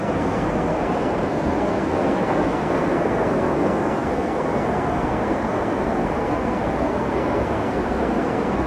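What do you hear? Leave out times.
Fast mountain river rushing over rocks: a steady whitewater rush.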